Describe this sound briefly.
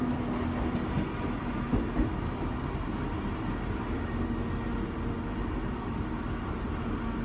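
Interior running noise of Kotoden's vintage electric car 120 under way.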